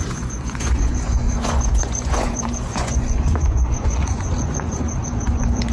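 Cricket chirping at an even rate of several high chirps a second, over a steady low hum and a few faint scuffs.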